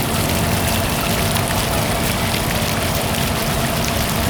Small fountains, in the Park, Traffic noise
Zoom H2n MS+XY